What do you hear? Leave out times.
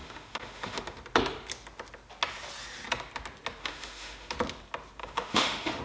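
A thin wooden strip handled against a wooden slab: irregular taps, knocks and short scrapes as it is bent into place and moved.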